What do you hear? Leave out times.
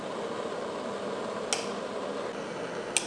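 Knife blade clicking sharply against a marble slab as sticks of chocolate are sliced.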